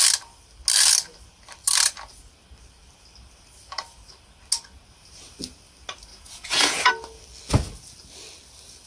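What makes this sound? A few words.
ratchet wrench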